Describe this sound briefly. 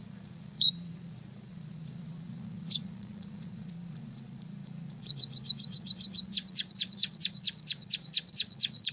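White-headed munia (emprit kaji) chirping.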